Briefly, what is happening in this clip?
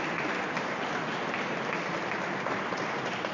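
Audience applauding after the piece ends, dense and sustained.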